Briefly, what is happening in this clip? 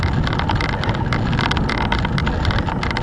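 Steady rush of wind and road noise on a camera carried along a road, with fine crackling from wind buffeting the microphone.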